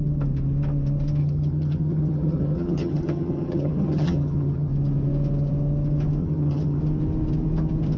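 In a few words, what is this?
car engine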